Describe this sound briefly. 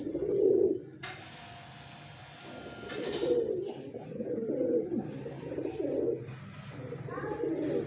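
Domestic pigeons cooing over and over in a loft, low throaty pulsing calls that run on nearly without pause.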